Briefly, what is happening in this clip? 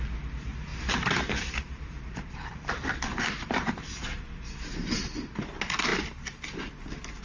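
Hands unpacking a cardboard box: irregular knocks, taps and clicks of cardboard inserts and packed parts, with rustling of plastic wrapping between them.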